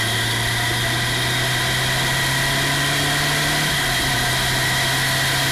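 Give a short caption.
Formula Ford race car's engine heard from the cockpit under power.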